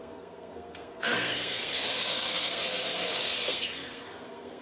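DeWalt miter saw starting up about a second in and cutting through a wooden board, then switched off and winding down with a falling whine as the blade is held down in the cut until it stops.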